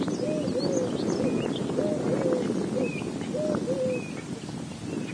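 Eurasian collared dove cooing in repeated three-note phrases, the middle note the longest. Over it a common starling sings high whistles and a dense crackling chatter.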